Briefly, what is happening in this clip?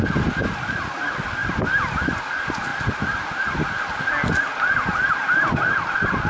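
Emergency vehicle siren sounding as a steady high tone.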